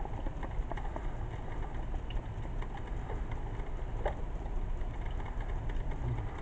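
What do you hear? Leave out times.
Drip coffee maker brewing: water bubbling and gurgling through the machine and coffee dripping into the glass carafe, heard as an even low noise with scattered small pops.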